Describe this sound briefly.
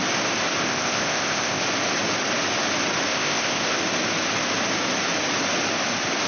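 Steady, loud rushing of a debris-flow torrent: muddy water laden with sediment and stones pouring down a channel.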